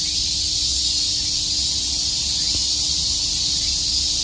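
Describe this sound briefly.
Chorus of cicadas calling together, a steady, unbroken high-pitched hiss.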